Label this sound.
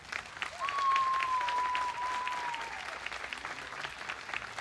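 applause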